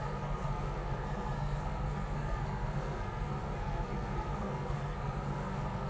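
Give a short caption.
Large ship's engines running steadily: a deep, even rumble with a steady whine over it, unchanging throughout.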